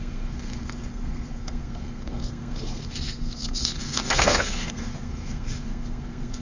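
Sheets of paper being handled and swapped on a desk: soft rustles and taps, with a louder paper swish about halfway through, over a faint steady hum.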